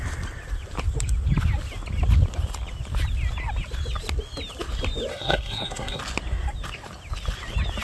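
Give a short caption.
Chickens clucking and calling.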